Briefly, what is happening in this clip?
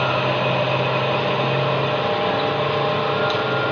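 Steady machine hum over an even hiss, with a few faint ticks.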